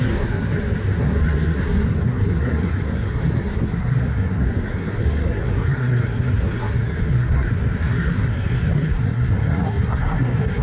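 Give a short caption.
A steady low rumble of wind buffeting the microphone, with the faint whine of a radio-controlled F-15 model jet's engines as it taxis across grass.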